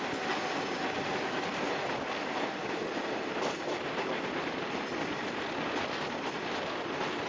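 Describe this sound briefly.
An express train's passenger coach running at speed, heard from an open door: a steady rumble of wheels on rail with clickety-clack over the rail joints. A faint thin wheel squeal comes and goes as the train rounds the curve.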